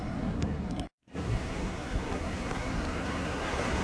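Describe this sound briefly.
Pickup truck driving up and passing on a gravel drive.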